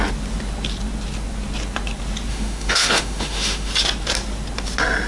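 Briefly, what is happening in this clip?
A CD and its card sleeve being handled on a wooden tabletop: a string of short paper-and-card scrapes and rubs as the disc goes into the sleeve and the sleeve is slid about.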